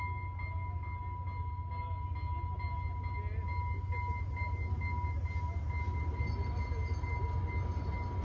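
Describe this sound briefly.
FrontRunner commuter train pulling away on a curve.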